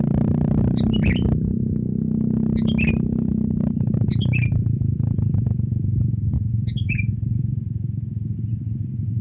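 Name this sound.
bulbul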